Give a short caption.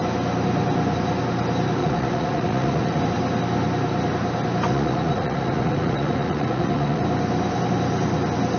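Metal lathe running with a steady hum.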